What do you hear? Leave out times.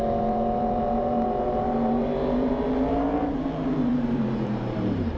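Yamaha R1 sport bike's inline-four engine pulling away from a stop.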